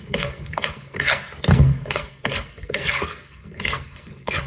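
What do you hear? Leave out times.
Plastic spoon scraping and knocking in a plastic mixing bowl as a wet fruit salad is tossed, in irregular quick strokes.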